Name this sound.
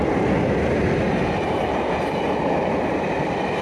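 diesel train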